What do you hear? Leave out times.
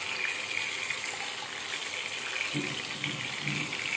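Chicken pakoda pieces deep-frying in hot oil: a steady sizzle with a few faint knocks.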